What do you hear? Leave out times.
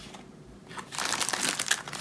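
Plastic wrapper of a pack of stroopwafels (Dutch caramel waffles) crinkling and rustling as it is opened and handled to take a waffle out.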